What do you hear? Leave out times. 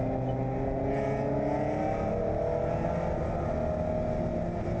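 Toyota 86's 2.0-litre flat-four engine heard from inside the cabin at racing speed, its pitch climbing and falling again and again as it is driven hard through the gears, over constant road and wind noise.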